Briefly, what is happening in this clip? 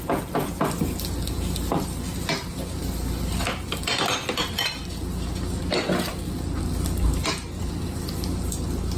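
Food sizzling in a frying pan while a utensil stirs and knocks against the pan.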